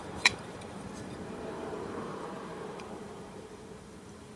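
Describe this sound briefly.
Light handling clicks of a V-Tech grip panel being held and shifted against an airsoft 1911 frame, over a steady faint hiss.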